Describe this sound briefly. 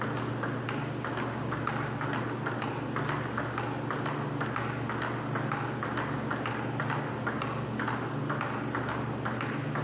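Table tennis balls being struck back and forth.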